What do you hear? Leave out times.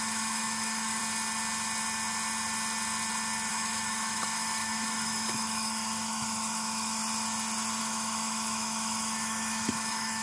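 Mini DC motor with a metal reduction gearbox (KR13004 long-shaft type) running steadily with a high whine.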